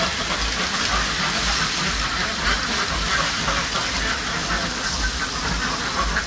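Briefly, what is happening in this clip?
A flock of ducks quacking continuously, many calls overlapping, over a steady hiss.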